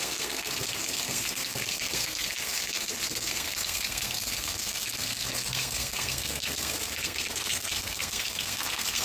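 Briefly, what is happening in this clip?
Steady rain falling on wet stone paving, many small drops hitting the surface and puddles.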